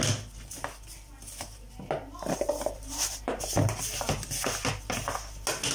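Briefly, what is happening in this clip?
Gloved hand tossing pork strips in flour in a plastic tub: irregular rustling and scraping.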